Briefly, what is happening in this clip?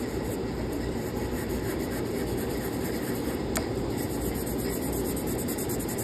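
Chalk pastel and fingertips rubbing steadily on paper as a candle shape is coloured in blue and blended.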